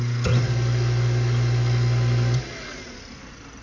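Hot tub jet pump's electric motor running dry, with no water in the tub, with a steady hum and a click about half a second in. About two and a half seconds in it shuts off, and the hum falls in pitch as the motor spins down.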